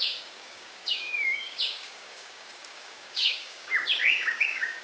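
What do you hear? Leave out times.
Songbirds chirping.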